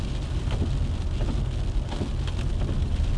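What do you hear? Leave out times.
Car driving, heard from inside the cabin: a steady low rumble of engine and tyres on the road, with many small ticks and rattles throughout and a few louder knocks.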